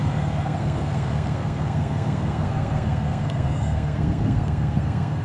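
Twin 250 hp outboard motors idling steadily, an even low hum.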